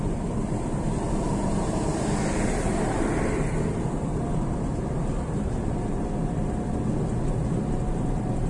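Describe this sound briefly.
Steady engine and road noise of a vehicle driving along a highway.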